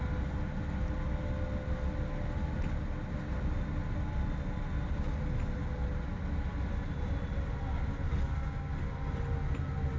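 MAN SL200 city bus under way, heard from inside the cabin: a deep engine rumble with a steady gearbox whine from its 4-speed Voith automatic transmission. The whine drops in pitch near the end as the bus eases off.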